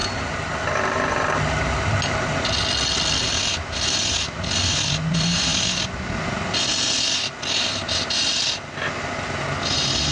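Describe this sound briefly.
Belt-driven wood lathe running while a gouge cuts into the spinning wood in repeated bursts of shaving noise.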